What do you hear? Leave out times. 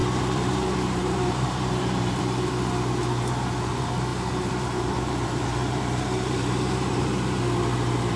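Small farm tractor's engine running steadily while it tows a trailer through a grassy field.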